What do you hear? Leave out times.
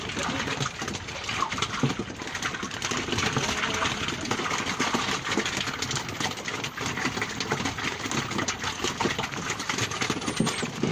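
Fish flapping and slapping inside a woven bamboo fish trap and tumbling out onto a wooden boat deck, with the trap's bamboo rattling: a continuous, irregular clatter over the wash of the sea.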